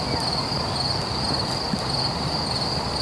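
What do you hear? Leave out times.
Steady high-pitched chirring of insects in the grass.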